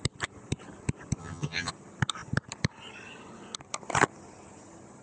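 Stylus tapping and clicking against a tablet screen during handwriting: a string of short, sharp, irregular clicks, with a longer scratchy stroke about four seconds in.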